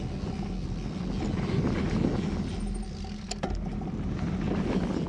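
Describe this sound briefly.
Mountain bike tyres rumbling over a dirt trail with wind buffeting the handlebar-mounted camera's microphone, a steady low rush.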